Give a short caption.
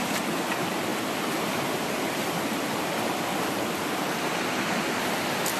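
Steady rushing of a river flowing fast over rocks, with a few brief sharp clicks along the way.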